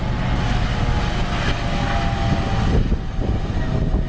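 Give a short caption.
Airbus AS365 N3 Dauphin helicopter running on the ground: its twin Turbomeca Arriel 2C turboshaft engines drive the turning main rotor and fenestron tail rotor in a steady, loud rush of turbine and rotor noise, with faint whines that slowly fall in pitch. This is an engine ground run after preventive maintenance.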